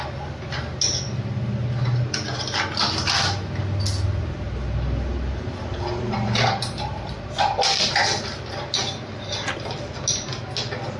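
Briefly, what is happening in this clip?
Screwdriver loosening the side screws of a Hindware concealed cistern's plastic access frame: scattered clicks, scrapes and plastic rattles as the frame is worked loose.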